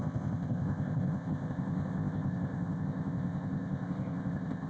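Off-road vehicle engine idling steadily, with an even, fast low throb.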